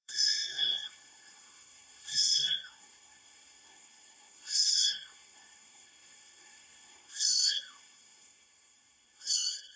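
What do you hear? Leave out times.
Cats calling: a long falling yowl.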